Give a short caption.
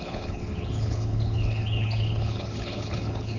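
Small birds chirping in short repeated phrases over a steady low hum.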